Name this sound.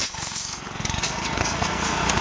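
diesel engine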